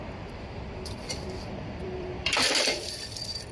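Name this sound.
riveting machine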